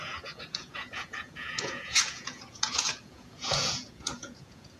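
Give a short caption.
Tarot cards being picked up off a hard tabletop and gathered into a stack: a scattered run of soft clicks and taps, with a few brief sliding swishes of card against card.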